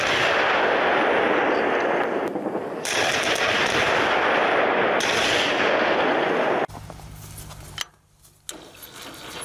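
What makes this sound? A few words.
gunfire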